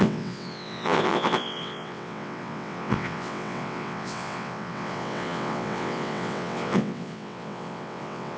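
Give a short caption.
Aerial fireworks shells bursting.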